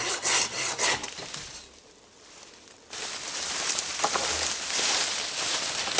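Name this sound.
hand saw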